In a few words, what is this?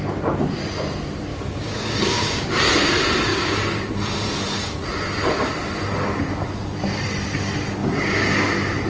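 breathing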